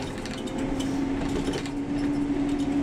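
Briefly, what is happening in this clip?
Interior of a moving electric tram.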